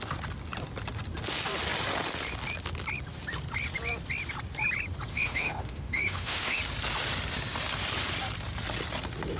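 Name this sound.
quail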